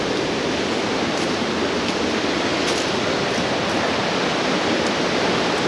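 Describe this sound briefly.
Steady rushing of a waterfall, water cascading down broad granite slabs.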